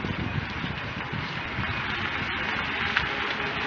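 Steady hiss and low rumble of street traffic, with no distinct event standing out.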